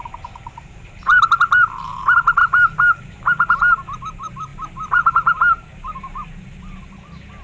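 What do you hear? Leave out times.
Zebra dove (perkutut) cooing.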